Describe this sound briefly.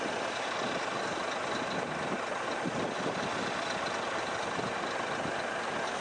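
An engine idling steadily, with an even, unchanging noise.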